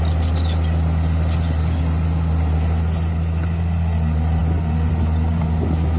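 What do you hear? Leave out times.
Komatsu D51 bulldozer's diesel engine running steadily under load, its pitch dipping and recovering now and then as it pushes soil, with a few short clanks.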